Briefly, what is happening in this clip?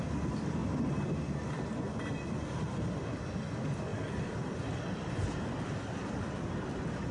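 Steam locomotive passing with its train of carriages.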